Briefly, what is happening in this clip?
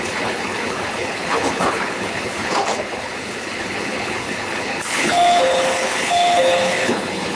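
Steady running noise inside a JR Central HC85 hybrid train coming into a station, with a few scattered clicks and knocks.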